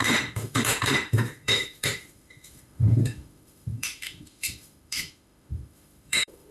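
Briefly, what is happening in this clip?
Cutlery and dishes clinking and scraping in irregular bursts, a few strikes ringing briefly.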